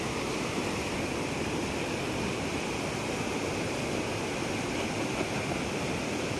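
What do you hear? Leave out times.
Fast whitewater river rushing over and around large boulders, a steady, unbroken noise of churning water.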